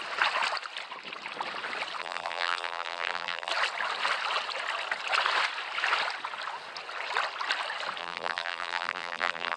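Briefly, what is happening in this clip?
Sea kayak being paddled through choppy water.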